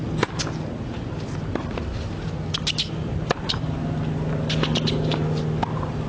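Sharp pops of tennis ball strikes, two of them loudest about half a second and three seconds in, over a steady low mechanical hum.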